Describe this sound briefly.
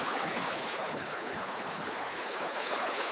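Small sea waves washing in and breaking around shoreline rocks, a continuous surging wash with no single crash standing out. Wind buffets the microphone.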